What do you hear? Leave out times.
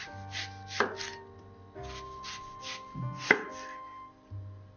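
Santoku knife slicing a peeled onion into rings on a wooden cutting board: crisp cuts in short runs, each ending on the board, with a couple of sharper knocks of the blade on the wood.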